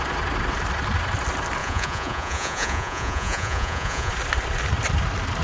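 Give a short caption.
Wind buffeting a phone's microphone outdoors: a steady, unsteady-flickering low rumble with a hiss above it.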